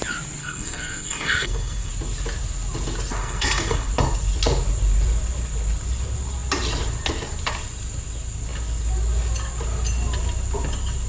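A few sharp clinks of a metal pot and utensils at a gas stove, over a low steady rumble that starts about one and a half seconds in.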